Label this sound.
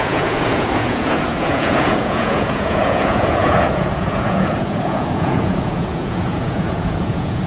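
ambient noise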